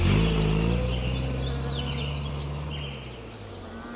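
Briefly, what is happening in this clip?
A motor vehicle's engine running.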